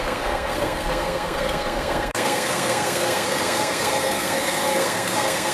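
Bicycle drivetrain on a Wahoo KICKR CORE direct-drive trainer spinning steadily at about 20 mph in the big chainring and smallest cog: an even whir, mostly chain and cassette noise, with faint steady tones. A little over two seconds in, the low rumble drops out abruptly.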